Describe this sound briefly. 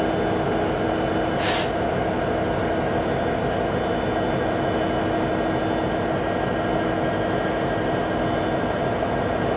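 CN EMD SD75I diesel-electric locomotives, with 16-cylinder two-stroke engines, running steadily as the train creeps slowly forward.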